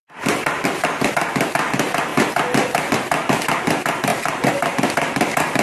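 Hand stamp being struck rapidly onto pages of a paper stack on a glass-topped desk: a fast, even run of taps, about six or seven a second, starting a moment in.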